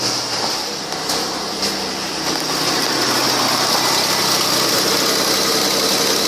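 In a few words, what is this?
car engine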